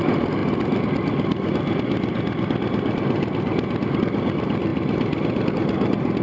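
Yamaha R1's inline-four engine running steadily at idle, with no revving.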